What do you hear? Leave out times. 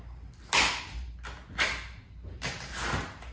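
Foam packing sleeves and plastic wrap rustling and scraping in a series of short bursts as they are pulled off a bike frame.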